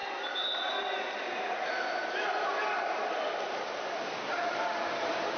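Shouts and calls of water polo players and coaches ringing around a reverberant indoor pool hall, over a steady wash of splashing.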